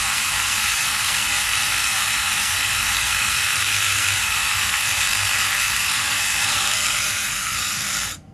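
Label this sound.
nose hair trimmer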